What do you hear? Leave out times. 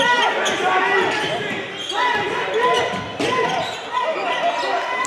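A basketball being dribbled and sneakers squeaking on a hardwood gym floor, with many short squeaks throughout and the echo of a large hall.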